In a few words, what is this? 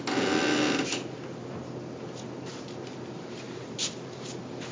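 door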